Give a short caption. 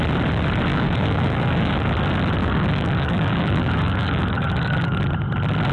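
Motorcycle riding at speed, heard from on board: its engine running steadily under heavy wind rush over the microphone.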